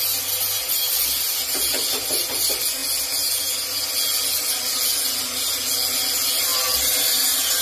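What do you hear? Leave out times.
Stick arc welding on the steel excavator bucket: a steady, high hiss from the arc with no breaks.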